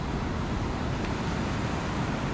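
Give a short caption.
Ocean surf breaking on a sandy beach: a steady rushing wash of waves.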